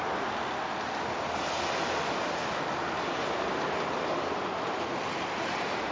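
Freight train of autorack cars rolling past close by: a steady, even noise of steel wheels running on the rails.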